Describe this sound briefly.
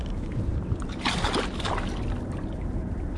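Seawater lapping and sloshing against a concrete seawall over a steady low rumble.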